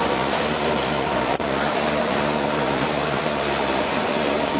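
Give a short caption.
Motorboat engine running steadily under way.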